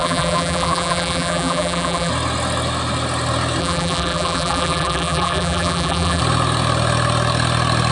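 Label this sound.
tractor engine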